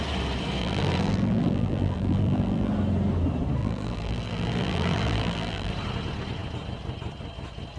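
Car engine running, heard from inside the car as a steady low rumble that slowly fades.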